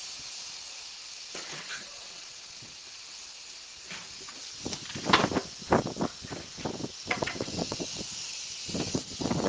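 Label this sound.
rattlesnake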